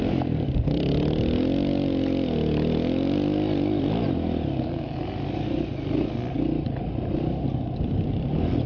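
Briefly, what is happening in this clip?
Enduro dirt bike engine heard from on board, revving up and down continuously as the bike is ridden over a dirt course, its pitch rising and falling with the throttle.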